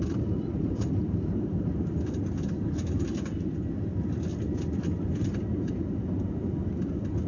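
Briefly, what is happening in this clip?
Airbus A321neo jet engines heard inside the cabin at high thrust during the takeoff roll: a loud, steady roar with a few steady whining tones.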